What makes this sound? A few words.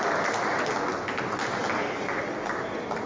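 crowd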